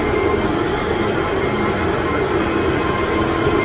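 Steady whirring drone of the cell site equipment shelter's cooling fans and air conditioning, with a faint steady whine over it.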